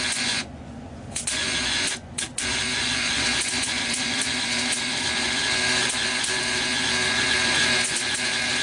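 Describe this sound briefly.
Relay-buzzer ignition coil driver running, its high-voltage sparks snapping across a brass spark gap in a fast, steady crackling buzz.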